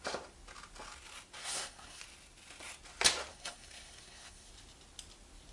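Scissors cutting through sheets of paper in a series of short snips with paper rustling, the sharpest and loudest snip a little over three seconds in.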